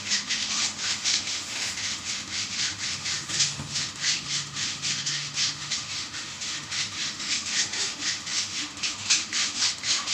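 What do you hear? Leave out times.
Hands rubbing briskly over bare skin in massage strokes: a dry rasping swish repeated in a quick, even rhythm.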